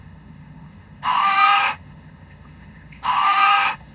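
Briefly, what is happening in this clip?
Domestic geese honking.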